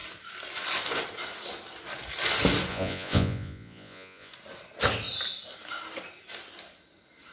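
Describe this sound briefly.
White tissue paper crinkling and rustling in a cardboard shoebox as a pair of running shoes is lifted and handled, in irregular bursts.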